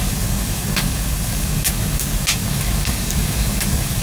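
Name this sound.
campfire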